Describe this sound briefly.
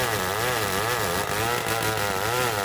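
Old chainsaw ripping lengthwise along the grain of a hard marsawa batu log, the engine running at full throttle under load with a wavering pitch.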